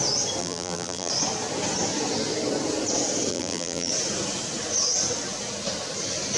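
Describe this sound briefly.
Birds chirping outdoors.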